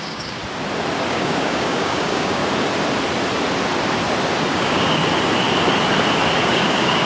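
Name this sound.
rapids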